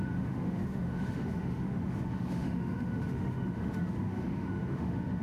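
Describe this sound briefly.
Cabin of a Boeing 737-800 airliner taxiing after landing, its CFM56 engines at taxi power: a steady low hum with a thin, even whine above it and a few faint ticks.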